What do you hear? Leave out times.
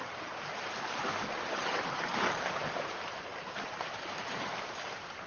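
Sea waves washing in.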